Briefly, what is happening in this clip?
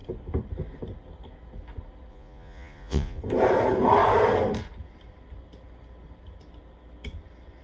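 Swing-top glass bottles being closed by hand.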